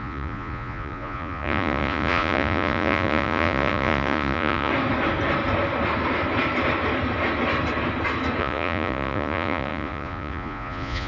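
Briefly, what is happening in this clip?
Heavy construction machinery, crane and piling rig engines, running steadily.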